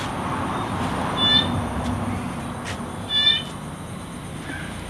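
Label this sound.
animal call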